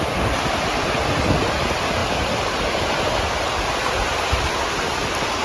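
Steady rushing of sea surf and wind, with no distinct breakers standing out, fading out near the end.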